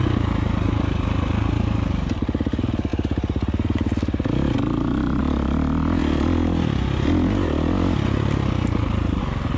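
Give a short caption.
2023 Husqvarna FX350's 350 cc single-cylinder four-stroke engine running under way on a dirt bike, its revs rising and falling with the throttle.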